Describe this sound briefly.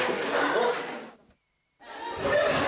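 Audience chatter and light laughter in a hall, with no single voice standing out.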